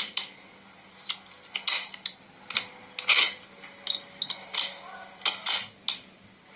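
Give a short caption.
The steel bolt action of a homemade .22 LR rifle being worked by hand.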